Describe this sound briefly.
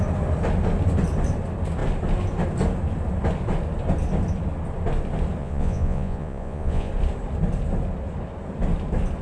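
A tram running along its rails, heard from inside the car.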